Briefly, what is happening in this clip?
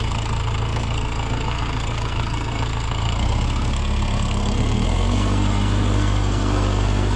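Compact farm tractor's engine running as its front-loader grapple lifts a log.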